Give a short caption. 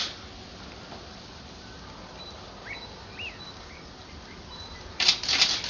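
Marsh birds calling.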